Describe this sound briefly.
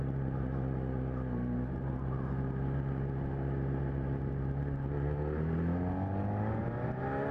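Kawasaki Z1000 inline-four motorcycle engine through an aftermarket 4-into-1 exhaust, heard from the rider's seat while riding: a steady note.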